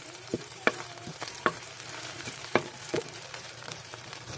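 Garlic and onion sizzling as they are sautéed in a metal pan until they brown. A wooden spatula stirring them gives several irregular sharp knocks and scrapes against the pan over the steady sizzle.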